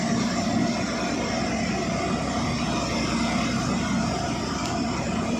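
A loaded truck's diesel engine running steadily at cruise, heard from inside the cab: a low drone under road and wind noise, easing slightly near the end.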